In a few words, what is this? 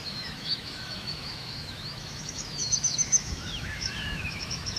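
songbird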